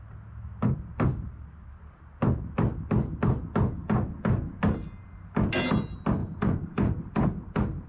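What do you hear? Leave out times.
Hammer striking at a wooden wall: a few separate taps.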